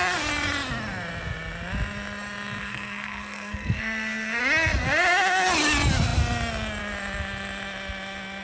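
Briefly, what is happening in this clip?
Traxxas Nitro Rustler's Pro 15 two-stroke nitro engine idling and revving hard several times, its pitch climbing and falling with each burst of throttle.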